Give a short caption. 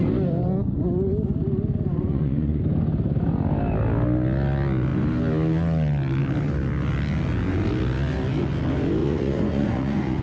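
Motocross bike engine heard from onboard, revving up and falling back again and again as the rider accelerates, shifts and backs off through corners and straights.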